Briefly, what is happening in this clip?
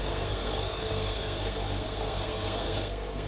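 Bench grinder fitted with a wire wheel running, brushing rust and scale off cast-iron vise parts: a steady motor hum under a hiss of wire on metal.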